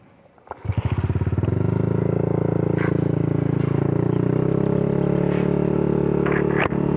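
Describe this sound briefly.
A few faint knocks.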